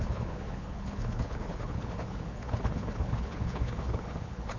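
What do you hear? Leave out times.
Scattered small clicks and taps of hands handling tiny screws and a small screwdriver, driving a screw into a wooden popsicle-stick rudder arm, over a faint low hum.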